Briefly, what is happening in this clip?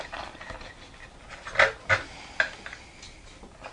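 Scattered small clicks, scrapes and rustles of hands working Velcro straps into a model airplane's wooden fuel-tank bay.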